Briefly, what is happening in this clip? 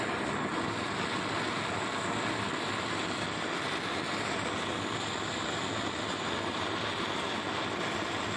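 Brazing torch flame burning with a steady rushing hiss.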